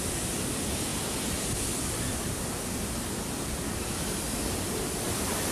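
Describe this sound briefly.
Empty coal hopper cars rolling past on the rails: a steady, even rumbling rush.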